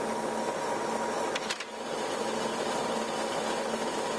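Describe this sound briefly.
1952 Brown & Sharpe automatic lathe running through its cycle, turning small rivets: a steady, loud mechanical run with a constant hum.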